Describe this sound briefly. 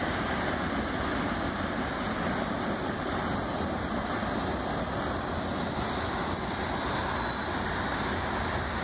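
Freight train of tank cars passing: a steady noise of steel wheels rolling on the rails.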